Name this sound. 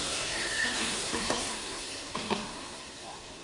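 train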